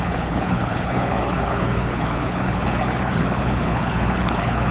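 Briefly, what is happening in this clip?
A departing express train hauled by an ALCO WDM-3D diesel locomotive, heard from a distance: a steady low engine drone and rumble as the locomotive works under load, accelerating away.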